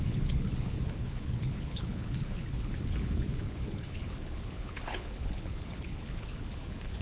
A strong storm on the very poor village of Garnarich. We wait below a small bridge and near a small river. We are wet and cold.
Armenia, 10 September 2018